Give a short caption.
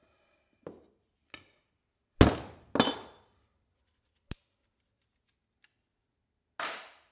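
Scrap metal clanking: irregular sharp metal strikes, each ringing briefly.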